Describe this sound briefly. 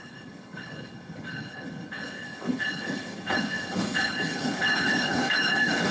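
Virginia Railway Express commuter train approaching and pulling past alongside the platform, with a steady high wheel squeal.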